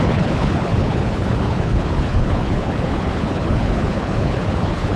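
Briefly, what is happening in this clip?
Steady, even rush of Khandadhar Falls, a 244 m waterfall in heavy rainy-season flow.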